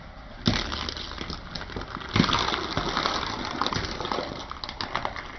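Raw eggs cracking and squashing under a slowly rolling car tyre: a sharp crack about half a second in, a louder one a second and a half later, then a run of crackling and squelching as the rest of the shells give way.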